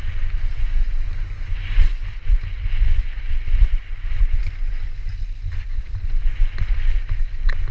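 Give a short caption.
Wind buffeting an action camera's microphone during a fast mountain-bike descent, with the tyres rolling over gravel, rocks and dry leaves in a hiss that swells and fades. Scattered knocks from the bike over bumps.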